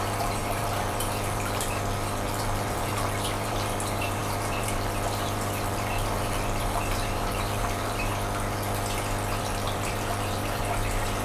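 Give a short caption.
Aquarium pump running steadily: a low, even hum with the rush of moving water over it and faint scattered ticks.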